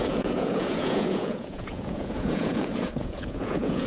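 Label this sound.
skis on snow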